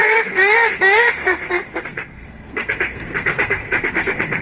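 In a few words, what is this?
duck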